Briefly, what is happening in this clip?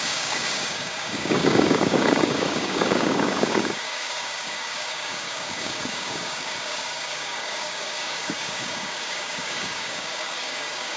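Steam hissing steadily from a standing 1907 SLM E 3/3 steam tank locomotive while it is readied for service.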